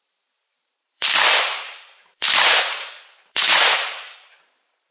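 Three shots from a Black Creek MRX Bison rifle in 5.56 NATO, evenly spaced a little over a second apart, each followed by a short fading echo.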